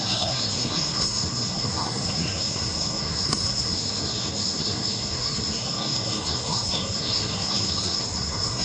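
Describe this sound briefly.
Steady high-pitched chirring of crickets, with a few short bird chirps now and then over a low steady background rumble.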